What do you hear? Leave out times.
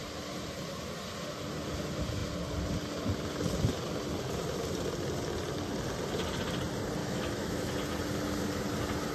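Kubota SVL97-2 compact track loader's diesel engine running steadily, its pitch wavering slightly.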